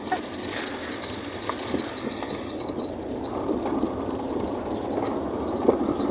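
Road and engine noise inside a car moving slowly, a steady rumble that grows a little louder, with a few light knocks late on.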